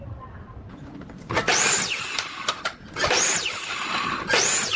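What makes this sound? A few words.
miter saw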